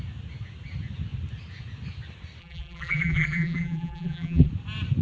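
A bird calling: a quick run of sharp chirps about three seconds in, then a short curving note and a brief rattling call near the end, over a low rumble.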